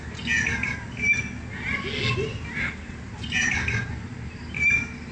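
Birds calling in about five short bursts of chirps and squawks, with two sharper, louder notes: one just over a second in and one near the five-second mark.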